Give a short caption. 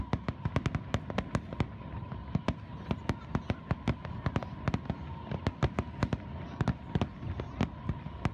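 Fireworks display.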